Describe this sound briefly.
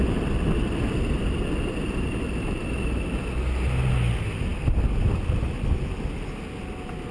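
Riding on an electric skateboard: wind buffeting the camera microphone over the rumble of the wheels on tarmac.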